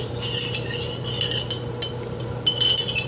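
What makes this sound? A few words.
spoon and jar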